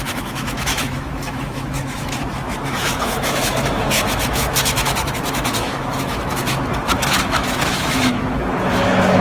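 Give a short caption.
Small paint brush scrubbing degreaser foam over a plastic engine cover and into the engine bay's corners and crevices.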